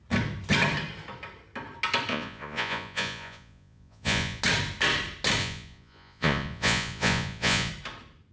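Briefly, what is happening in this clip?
Irregular series of hammer blows and metal clanks on car suspension parts, coming in clusters with short pauses between them.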